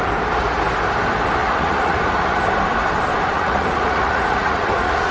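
Freight cars rolling past: a steady, loud noise of steel wheels running on rail.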